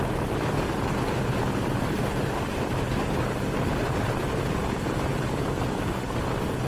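Motorcycle engine running steadily under way, with wind and road noise, heard from the rider's seat.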